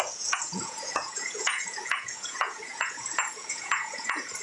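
Small sledgehammer striking a boulder over and over, about two blows a second.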